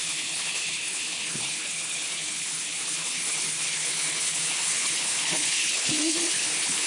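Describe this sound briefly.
Several handheld red distress flares burning together with a steady hiss.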